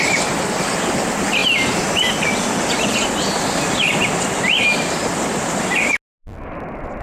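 A bird calling repeatedly with short, upswept chirps, several to the second at times, over a steady outdoor hiss. The sound cuts off abruptly about six seconds in.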